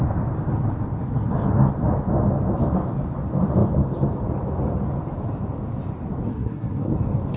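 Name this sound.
thunder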